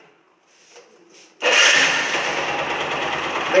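Small motorcycle engine starting abruptly about one and a half seconds in, then running steadily at idle with its pickup coil reconnected: the bike starts and runs, so the ignition is firing.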